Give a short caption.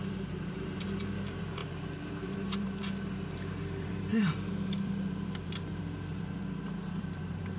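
Steady hum of a car engine idling, heard inside the car's cabin, while a woman drinks from a soda can.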